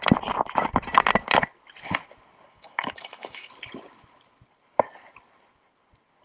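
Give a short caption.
Irregular scuffs, clicks and wet squishes of someone moving over wet rocks and mud at the river's edge.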